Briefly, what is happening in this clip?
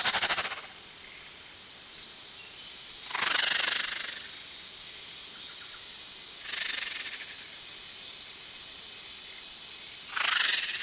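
Outdoor nature sounds with a steady high insect drone.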